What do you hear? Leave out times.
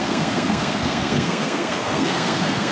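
Wind and river waves rushing steadily, with wind buffeting the microphone.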